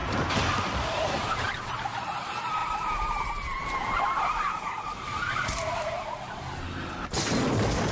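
Car tyres screeching in a long, wavering skid after a sharp hit at the start, ending in a loud crash near the end.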